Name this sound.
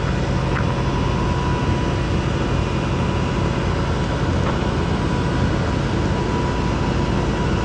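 truck engine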